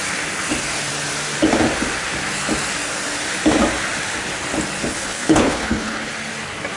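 Vegetables, spinach and fenugreek sizzling steadily in oil in a large wok while a utensil stirs them, knocking against the wok three times and tapping lightly in between.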